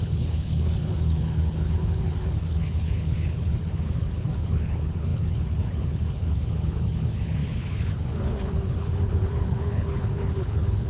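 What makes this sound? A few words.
bumblebee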